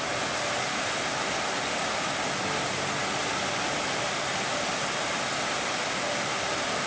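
Small creek waterfall: water rushing steadily over rocks.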